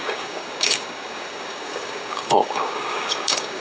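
Plastic parts of a Transformers Titans Return Shockwave figure clicking as they are folded by hand during its transformation. There are a few short, sharp clicks: a double click about a second in, a louder short sound a little past halfway, and two clicks near the end.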